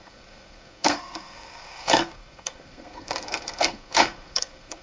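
Mamiya/Sekor 500 DTL SLR's cloth focal-plane shutter fired at a one-second exposure: a sharp click about a second in as it opens, a faint steady hum while it is held open, and a second click a second later as it closes. Then the film advance lever is wound with a run of small ratcheting clicks, ending in a loud click as the shutter cocks.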